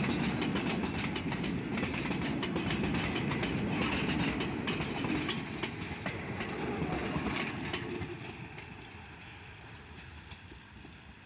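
Oil tank wagons and a passenger coach of a passing train rumbling, their wheels clicking over the rail joints; the sound fades from about seven and a half seconds in as the last coach goes by and the train moves away.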